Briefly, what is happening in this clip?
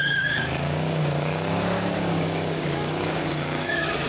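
Chevrolet Camaro race car doing burnouts and donuts: the engine revs hard, its pitch rising and falling, over the hiss of spinning tyres.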